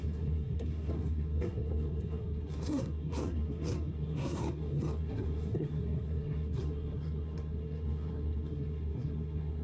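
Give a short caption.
A man slurping flat kishimen noodles fast, in runs of short, sharp slurps with brief pauses between, over a steady low hum.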